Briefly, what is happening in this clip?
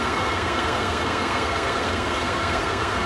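Helicopter in flight heard from aboard: a loud, steady drone of engine and rotor with a few constant high whining tones over it.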